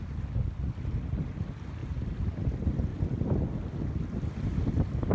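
Wind buffeting the microphone: a steady low rumble that grows stronger near the end.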